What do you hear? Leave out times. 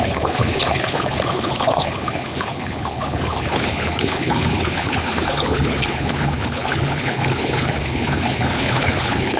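Shallow stream trickling and rushing steadily over stones, with occasional sharp clicks and cuts as a knife slices through a watermelon.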